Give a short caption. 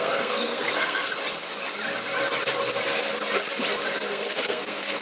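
Handling noise of thin wire brushes being bent and pressed against the small plastic frame of a homemade DC motor: light rubbing and scattered small clicks and taps.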